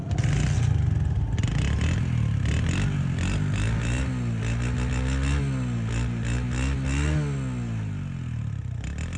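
Honda CD 70's single-cylinder four-stroke engine running through its exhaust silencer and revved up and down about four times, settling back toward idle near the end. The bike has been freshly tuned and had its torn air filter replaced.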